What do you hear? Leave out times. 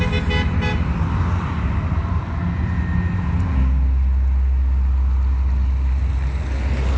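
Cars driving past honking their horns in support of hospital staff.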